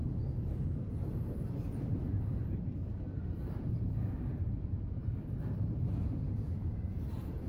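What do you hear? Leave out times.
CSX intermodal freight train's double-stack container cars rolling past at speed, a steady low rumble of wheels on rail.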